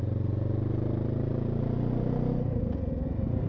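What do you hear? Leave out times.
Benelli TRK 702 X's parallel-twin engine under way, its revs climbing and dropping several times as the bike accelerates and eases off through curves.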